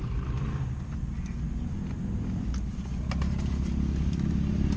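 Low motor-vehicle engine rumble with a steady hum that grows louder from about halfway through.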